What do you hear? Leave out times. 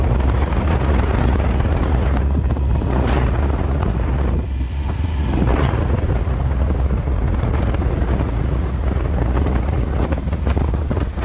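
Wind rushing over the microphone on a moving Yamaha Super Ténéré 1200.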